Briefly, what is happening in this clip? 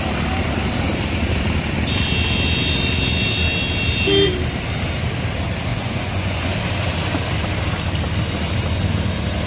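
Scooters and motorcycles running slowly through floodwater on a road, their engines humming over a steady wash of noise.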